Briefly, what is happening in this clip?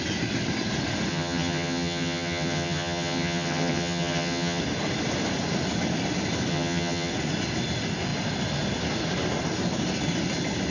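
A long freight train hauled by a VL80T electric locomotive rolls past, with a steady rumble and clatter of its wagon wheels on the rails.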